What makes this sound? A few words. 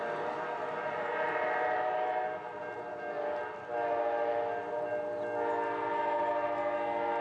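train horn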